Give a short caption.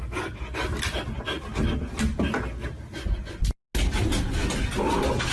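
Dog sounds up close, with many short knocks and scuffs.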